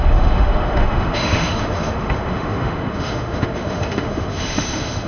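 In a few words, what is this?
cane train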